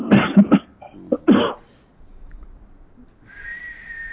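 Several short, loud bursts from a person's voice in the first two seconds, then a steady high whistling tone lasting over a second that rises in pitch at the end.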